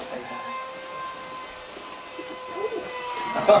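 A steady whistle-like tone held for about three seconds, dipping slightly in pitch as it fades, with a voice coming in near the end.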